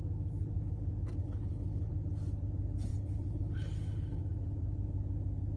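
Ram 1500's 5.7 Hemi V8 idling steadily, heard from inside the cab. A few faint ticks and a brief rustle about three and a half seconds in.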